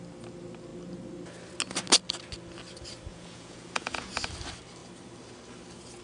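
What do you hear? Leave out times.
Steady low hum in a quiet room.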